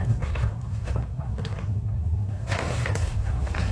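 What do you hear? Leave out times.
Plastic flour bag crinkling and rustling as glutinous rice flour is poured from it into a steel pot, in scattered crackly bursts over a low steady background hum.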